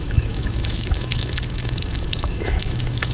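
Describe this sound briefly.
Water poured from a plastic bottle over a hand, splashing and dripping onto dry ground in an irregular patter.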